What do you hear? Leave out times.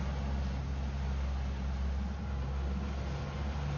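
A 200-hp outboard motor running at a steady trolling speed, a constant low hum under the hiss of water and wind rushing past the boat.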